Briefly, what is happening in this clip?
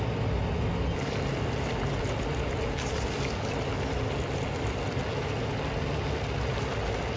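Meat broth simmering in a pan on a cooktop, a steady low rumbling noise, with faint rustles and taps as handfuls of water spinach are dropped in.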